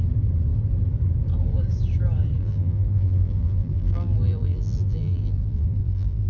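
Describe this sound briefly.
A car driving, heard from inside the cabin.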